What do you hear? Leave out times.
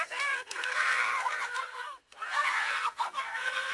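A person screaming.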